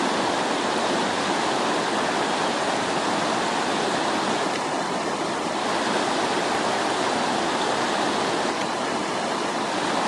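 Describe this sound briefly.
Fast-flowing river water rushing over rocks: a steady, even roar of running water.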